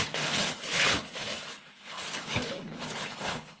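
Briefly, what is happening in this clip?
Wrapping paper being torn and crinkled as a present is unwrapped, in repeated rips and rustles with short pauses between them, and a few sharp knocks as the boxed toy is handled.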